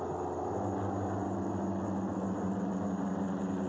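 Small propeller airplane's engine droning steadily overhead, its hum growing stronger a little under a second in.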